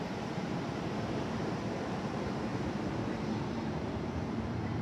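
Steady whirring hum from a stationary JR E231 series commuter train, its air-conditioning and equipment fans running.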